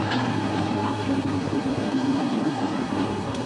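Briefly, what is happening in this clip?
Steady mechanical running drone of a vehicle with a constant low hum, broken by clanks and knocks.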